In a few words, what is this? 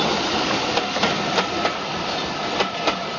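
steam train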